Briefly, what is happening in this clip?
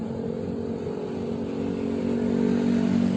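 Road traffic passing close by, mostly motorcycles with some cars and minibuses, engines and tyres going by one after another.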